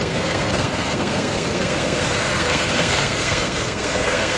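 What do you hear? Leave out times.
Bell Boeing MV-22B Osprey tiltrotor in helicopter mode, nacelles upright, its two proprotors and Rolls-Royce Liberty turboshaft engines running with a steady low drone as it flies low and slow.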